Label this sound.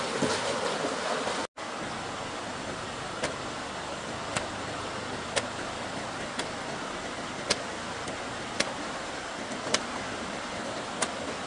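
tapping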